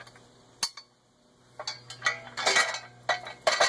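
Steel dump-cart parts and loose hardware clinking and rattling as they are handled: one sharp click about a second in, then a run of clinks and rattles over the last two seconds.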